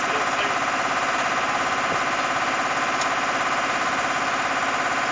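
An engine running steadily at a constant speed, with a fast, even pulsing throughout.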